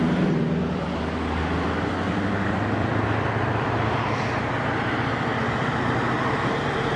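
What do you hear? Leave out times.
Heavy trucks and vans passing close by one after another, with diesel engines running and tyre noise on the road.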